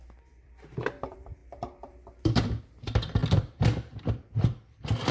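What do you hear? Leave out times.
Lid of an Emeril Lagasse pressure cooker being fitted and twisted shut: a quick run of clacks and clicks.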